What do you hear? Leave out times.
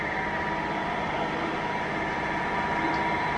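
CNC milling machine cutting an aluminium part: the spindle runs and the milling cutter cuts steadily, a constant machining noise with a steady whine, stepping up slightly as the cut begins.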